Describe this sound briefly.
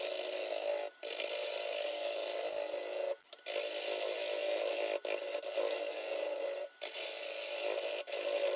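Bowl gouge cutting a spinning green black walnut bowl blank on a wood lathe, a steady shaving noise over the running lathe. The cutting comes in stretches broken by abrupt stops.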